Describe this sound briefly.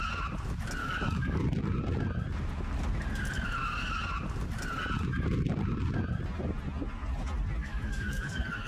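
Tyres of a BMW E34 520 squealing through repeated drifts, three long squeals over the loud, steady noise of its inline-six engine, heard from inside the cabin.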